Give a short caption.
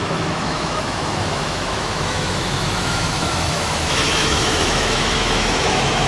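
A van drives slowly past on brick paving.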